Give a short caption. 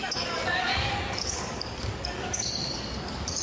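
A basketball being dribbled on a wooden court during play, with many short sneaker squeaks on the floor and players' voices calling out, echoing in a large sports hall.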